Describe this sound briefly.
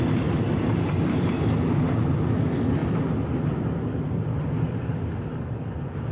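Passenger carriages of a diesel-hauled train rolling across a steel truss bridge: a steady, loud rumble and clickety-clack of wheels on rail.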